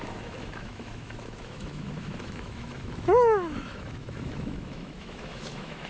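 Mountain bike rolling along a dirt trail, a steady rush of tyre and wind noise. About halfway through comes one short, loud pitched cry that rises and then falls in pitch.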